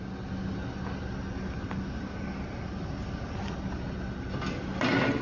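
Steady low hum and hiss from the stove and steaming stockpot, then one sharp metal clank of the stainless pot's lid being handled about four and a half seconds in.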